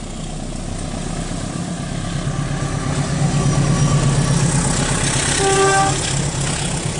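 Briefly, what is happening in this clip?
CC201 diesel-electric locomotive hauling a passenger train, approaching and passing.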